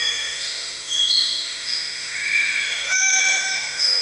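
Sports shoes squeaking on the gym floor during a volleyball rally: many short, high squeals overlapping, with a louder sound about three seconds in.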